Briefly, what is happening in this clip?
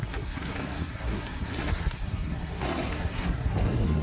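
Wind buffeting the microphone of a mountain bike's handlebar camera on a fast downhill run, mixed with the tyres rolling over dirt and loose stones and the bike knocking and rattling over bumps.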